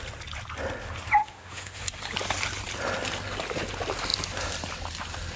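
A hunting dog gives one short, sharp yelp about a second in, over the rustle of dry brush being pushed through.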